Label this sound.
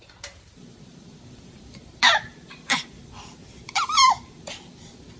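baby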